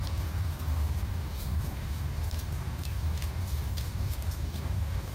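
German Shepherd licking and mouthing a chunk of raw steak: faint, scattered wet smacks and clicks over a low steady hum.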